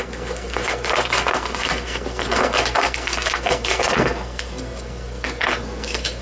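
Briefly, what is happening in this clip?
A shipping package being cut and pulled open by hand.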